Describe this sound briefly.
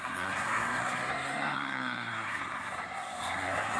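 Petrol brush cutter with a reaper attachment cutting standing wheat.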